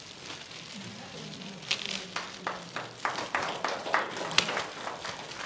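Metallic foil gift wrap crinkling and rustling as it is pulled off a framed poster: a run of irregular sharp crackles starting about one and a half seconds in.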